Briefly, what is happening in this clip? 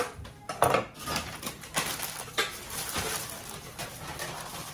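Irregular kitchen handling noises: knocks of a knife and hands on a wooden cutting board, and a plastic produce bag crinkling as a bunch of cilantro is pulled out of it.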